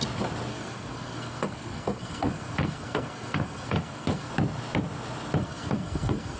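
Repeated hammer blows in a steady rhythm, about three a second, starting about a second in.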